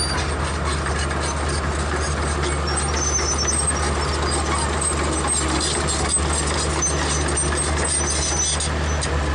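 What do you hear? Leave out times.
Heavy diesel construction machinery running steadily.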